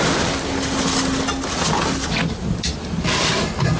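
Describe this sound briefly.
A long paddle stirring a large metal pot of cooked goat feed: scraping and scattered knocks against the pot.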